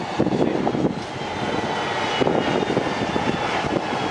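Bombardier Q400's two Pratt & Whitney Canada PW150A turboprop engines running at low taxi power, a steady propeller drone with thin high whining tones from the turbines.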